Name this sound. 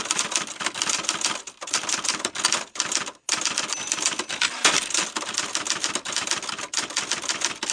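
typing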